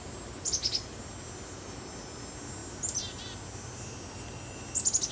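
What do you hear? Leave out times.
Small songbird calling.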